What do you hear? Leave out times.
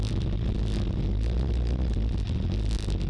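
Motorcycle engine running while riding, heard from a bike-mounted camera, its pitch rising and falling with the throttle.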